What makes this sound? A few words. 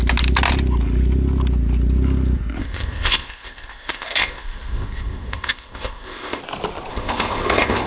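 motorcycle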